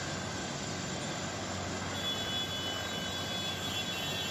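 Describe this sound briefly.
Helicopter running on the ground with its rotor turning: a loud, steady rush of rotor and engine noise with a thin high whine over it.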